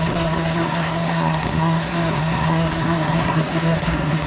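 Traxxas TRX 3.3 two-stroke nitro engine idling steadily at an even pitch during its break-in runs.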